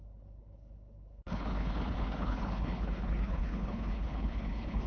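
A faint low hum, then about a second and a half in a sudden cut to a heavy diesel engine idling loudly close by, a steady rough rumble.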